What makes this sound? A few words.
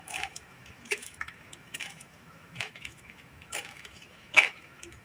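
footsteps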